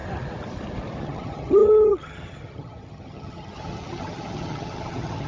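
Steady rush of wind and river water on the microphone aboard a boat. About one and a half seconds in comes one short, loud voiced cry that rises and falls.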